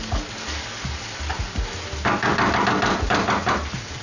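Spatula stirring chicken, onions and soaked rice frying in a nonstick frying pan, with the rice being tossed through the chicken before the water goes in. A low sizzle with light scrapes, then about two seconds in a quick run of rapid scraping strokes, about six a second, ending in a single click.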